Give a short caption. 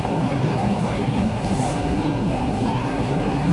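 Inside an SMRT C751B metro car (Kawasaki Heavy Industries / Nippon Sharyo) accelerating away from a station.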